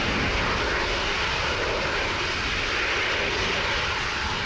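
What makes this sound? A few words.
jet engine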